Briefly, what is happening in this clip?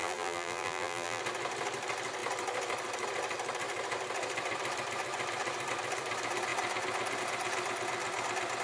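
Domestic electric sewing machine running steadily as it stitches a seam through hammock fabric.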